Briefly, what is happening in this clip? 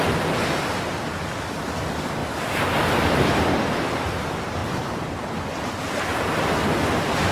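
Surf breaking on a sandy beach.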